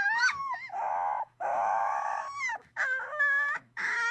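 Malamute puppy howling: about five high howls in a row with short gaps between, some gliding and wavering in pitch, others rough and hoarse.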